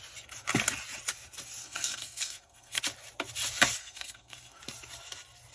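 Paper and plastic packaging of a phone screen protector rustling and crinkling as it is handled: a string of short scrapes and crackles, loudest a little over half a second in and again around three and a half seconds in.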